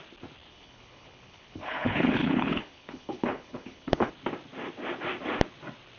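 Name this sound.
cordless drill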